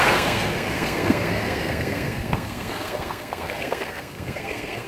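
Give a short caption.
Small waves washing up onto a sandy beach, each a soft rush of water that swells and fades.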